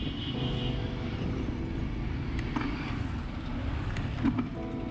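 Wind and road rumble on a camera mounted on a moving bicycle, mixed with the engines of passing motorcycles and tricycles.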